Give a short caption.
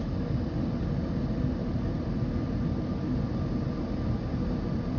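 Pratt & Whitney PT6A turboprop engine and propeller of a DHC-6 Twin Otter running at low taxi power, a steady drone.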